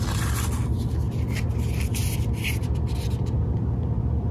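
Paper and thin card rustling and sliding as printed leaflets and a card document folder are handled, in a few short, soft scuffs over a faint steady low hum.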